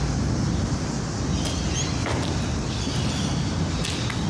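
Footsteps on a debris-strewn floor: a few irregular scuffs and knocks over a steady low rumble, with a couple of faint bird chirps.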